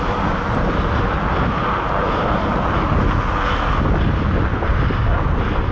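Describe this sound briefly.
Wind rushing over the microphone of a camera carried on a moving bicycle, with a steady low rumble of road and tyre noise and cars driving past in the next lanes.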